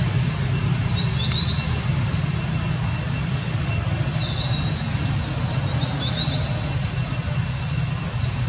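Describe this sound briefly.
Outdoor ambience.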